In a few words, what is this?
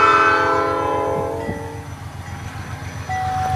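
train horn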